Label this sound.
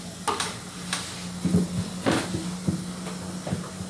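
cat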